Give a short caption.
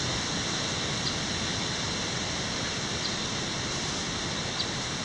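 Steady outdoor ambient hiss with a few steady high-pitched bands.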